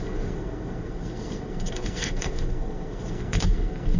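Trading cards being handled and flipped through, quiet sliding of card stock with a few light ticks and one sharper click about three and a half seconds in.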